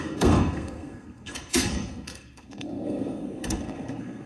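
Steel drawers of a Snap-on roller toolbox being pushed shut and another slid open, with sharp metal knocks as a drawer shuts about half a second in and again a second later, then the rolling rumble of a drawer sliding out.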